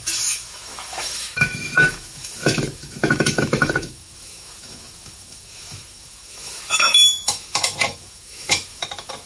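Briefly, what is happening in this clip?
Steel clanks, knocks and clinks of workshop handling: a length of rectangular steel box section being set and clamped in a machine vice on a pillar drill, with a few ringing metal clinks. There is no drill running.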